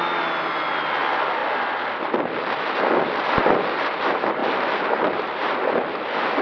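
Durafly Tundra's brushless electric motor whining steadily, then cut off about one and a half seconds in. Wind then rushes and buffets over the onboard camera's microphone as the plane glides in with the propeller stopped, with a couple of low thumps about halfway.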